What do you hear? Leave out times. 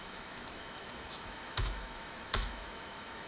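Computer keyboard keys clicking in sparse, irregular keystrokes as code is typed.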